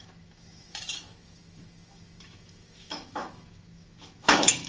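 Metal lathe parts clinking and knocking as the headstock, spindle and pulley are handled and fitted together: a few light clicks, then a louder clatter of metal on metal near the end.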